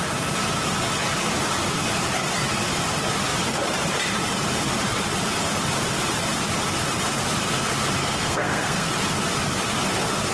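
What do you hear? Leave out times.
Paper bag tube forming machine running steadily: a constant mechanical hiss with a faint steady whine, broken by a few sharp knocks.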